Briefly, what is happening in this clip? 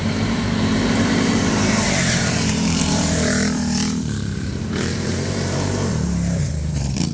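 ATV engine running under throttle.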